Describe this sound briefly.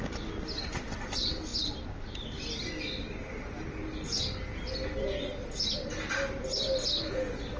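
Birds.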